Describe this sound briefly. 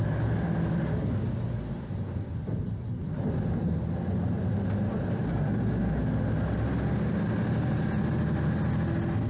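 Jelcz 272MEX bus's Škoda 706 RT six-cylinder diesel engine running under way, heard from inside the passenger cabin, with a steady whine above the engine note.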